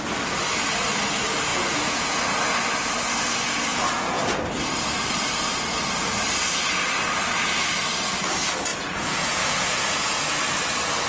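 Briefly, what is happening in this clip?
Laser cutting machine cutting sheet metal.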